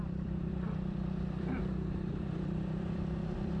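Motorcycle engine running steadily at a constant cruising speed of about 20 mph, heard close to the rider, with road and wind noise.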